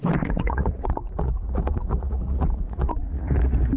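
Water splashing and sloshing close to the microphone as a largemouth bass is lowered into the water and released. It starts suddenly a moment in and goes on as many irregular splashes over a low rumble.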